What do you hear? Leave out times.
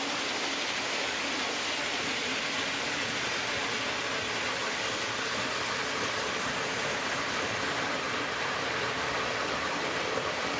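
OO gauge model trains running on the layout: a steady, even running noise of motors and wheels on the track.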